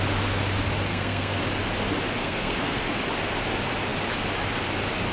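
A steady rushing noise with no distinct events; a low hum fades out about a second in.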